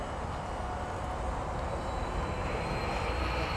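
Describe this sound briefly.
A motor running steadily.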